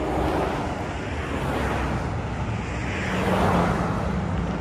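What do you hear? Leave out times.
Street traffic: cars passing, two swells of engine and tyre noise over a steady low rumble.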